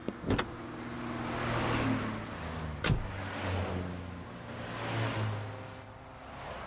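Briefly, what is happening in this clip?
Car door opening and shutting as someone climbs into the driver's seat: a few light clicks.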